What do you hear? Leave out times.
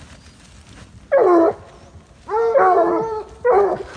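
Hunting hounds baying while trailing with noses down.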